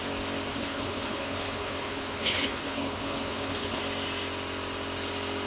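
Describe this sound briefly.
Loud, steady whirring of an electric motor, of the power-tool or vacuum-cleaner kind, with a hum and a hiss and a couple of sharp clicks.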